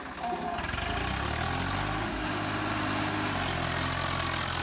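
A vehicle engine running, revving up a little over a second in, holding, then easing back down about two seconds later.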